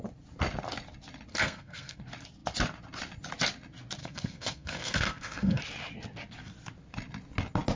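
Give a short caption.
Handling of a DVD case and its paper insert: paper rustling and plastic clicks.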